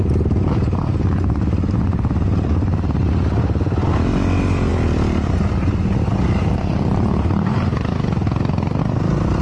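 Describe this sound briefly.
Yamaha YFZ450R quad's single-cylinder four-stroke engine running at low speed on a tight trail, its pitch rising and falling as the throttle is worked. There are occasional knocks from the machine over rough ground.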